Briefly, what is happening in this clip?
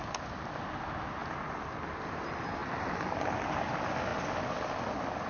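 Cars driving over a cobblestone street: a steady hiss and rumble of tyres on the paving stones.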